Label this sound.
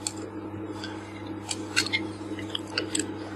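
lens handling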